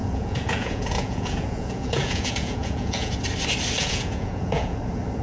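Light handling noises from paper plates being pulled from a stack: a few sharp clicks and taps, the loudest about two seconds in, with soft rustling over a steady low background hum.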